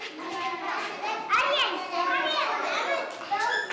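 Many young children talking and calling out at once, their voices overlapping, with a louder high-pitched child's cry about one and a half seconds in.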